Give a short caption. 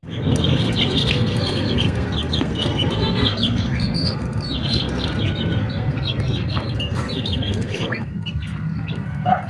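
A flock of goslings and ducklings peeping continuously, many short high peeps in quick runs.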